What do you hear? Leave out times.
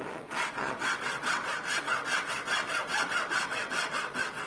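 Hand-sawing dovetail tails in a maple board with a backsaw.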